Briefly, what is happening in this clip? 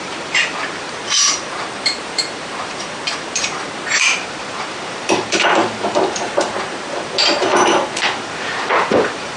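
Steel parts and hand tools clinking and knocking against each other and the milling machine's table as a steel drawbar is handled and worked in the vise.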